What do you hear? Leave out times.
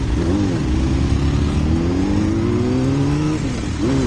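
Honda Hornet's inline-four motorcycle engine running at low, steady revs.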